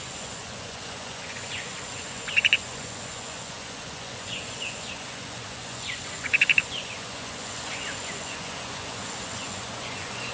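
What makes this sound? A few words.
bird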